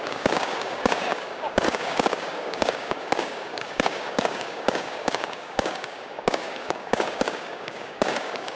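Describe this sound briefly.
Fireworks display: aerial shells firing and bursting in a continuous barrage, dozens of sharp bangs in quick succession with no pause.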